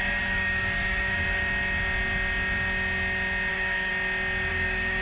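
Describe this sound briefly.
KDS 450Q electric RC helicopter heard from a camera on its landing skid.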